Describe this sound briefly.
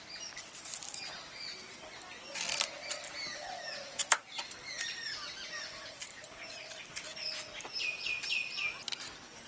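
Birds chirping and calling in short, repeated notes.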